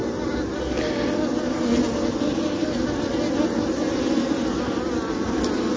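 Honey bees buzzing on an open brood frame: a steady hum made of several wavering pitches.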